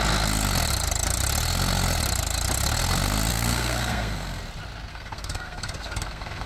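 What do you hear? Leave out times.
Mahindra 475 DI tractor's four-cylinder diesel engine running under load as the tractor works through loose, freshly dug soil in a trench.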